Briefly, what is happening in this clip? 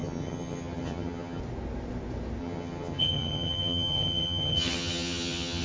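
Taiwan Railway EMU800 electric multiple unit heard from inside the car as it brakes to a stop, its motor whine falling slowly in pitch.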